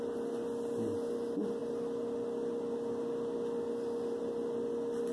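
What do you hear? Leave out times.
Steady machine hum from an unseen appliance.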